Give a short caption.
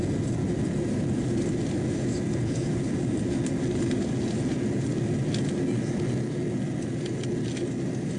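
Steady, low-pitched cabin noise of an Airbus A330-200 in flight: the even rush of engines and airflow, unchanging in level.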